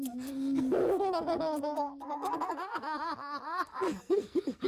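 A child laughing: after a long held vocal sound, a run of quick laughs, each rising and falling, comes in the second half.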